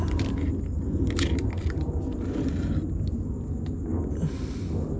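Plastic garlic-sauce sachet crinkling and crackling as it is handled and torn open by hand, with sharp clicks thick in the first couple of seconds. A brief rustling hiss comes about four and a half seconds in, all over a steady low rumble.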